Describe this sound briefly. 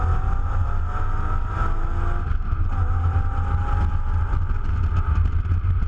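Nissan 370Z's 3.7-litre V6 through its stock exhaust, heard right at the tailpipe.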